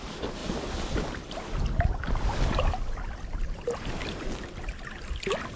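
Wind rumbling in gusts on the microphone over gentle water lapping, with small irregular clicks and ticks.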